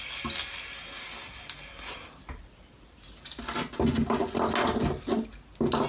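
Hard plastic parts of an RC truck's rear bulkhead and differential housing clicking and clattering as they are pulled apart and set down on a wooden bench. The loud clacks come in the last two and a half seconds.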